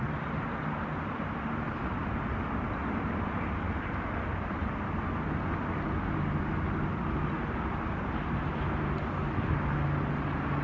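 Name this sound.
wind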